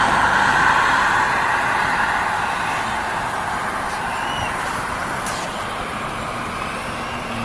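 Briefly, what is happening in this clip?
A road vehicle driving past.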